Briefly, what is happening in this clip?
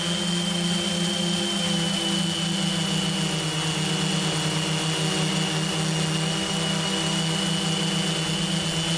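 Electric motors and propellers of an FPV drone, heard from the camera on board.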